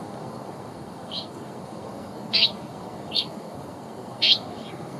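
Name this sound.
hummingbird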